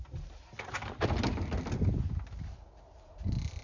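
Wind buffeting the phone's microphone: irregular low rumbling gusts, loudest for about a second from just past the one-second mark and again briefly near the end, after a sharp click at the very start.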